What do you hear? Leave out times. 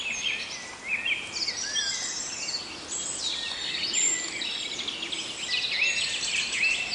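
Dense chorus of songbirds: many overlapping high chirps and trills from several birds at once.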